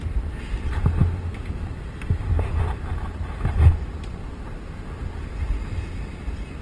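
Wind rumbling on a helmet camera's microphone during a rappel, with a few scrapes and knocks as boots push against the rock face and gear moves; the loudest knock comes about four seconds in.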